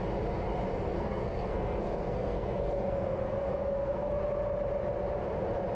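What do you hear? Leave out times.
Subway train running steadily through a tunnel, heard from inside the carriage: a continuous rumble of wheels and motors with a steady hum over it.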